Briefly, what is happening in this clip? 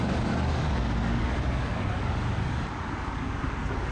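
Road traffic passing.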